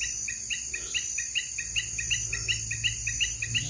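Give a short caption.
Night chorus of crickets and other insects.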